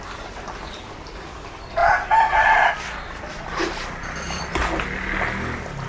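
A rooster crows once, about two seconds in, a call of about a second in two parts. Later come a few soft knocks of a ladle stirring a large wok of stew over a low steady background.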